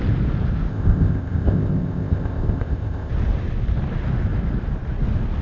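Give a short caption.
Wind buffeting the microphone of a skier's camera on a downhill run, a steady low rumble.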